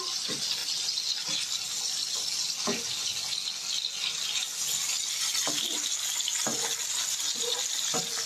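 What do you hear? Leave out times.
Pieces of fermented fish shallow-frying in hot oil in a wok, with a steady sizzling hiss. A metal spatula knocks and scrapes against the wok now and then as the pieces are turned.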